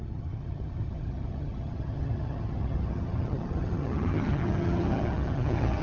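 A deep rumbling whoosh swells to a peak about four and a half seconds in, then cuts off abruptly.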